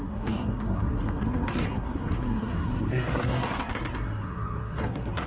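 A truck's diesel engine idling steadily, with short knocks and rattles from coiled air and electrical leads being handled.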